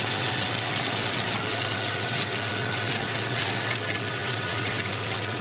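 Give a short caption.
Tractor-driven flail mower running steadily as it shreds dry grass and brush, over the steady drone of the TYM 574 tractor's diesel engine.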